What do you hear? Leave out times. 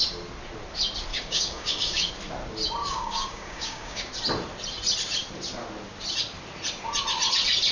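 A small flock of Eurasian tree sparrows chirping around a feeder.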